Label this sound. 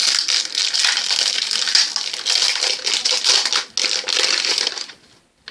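card pack wrapper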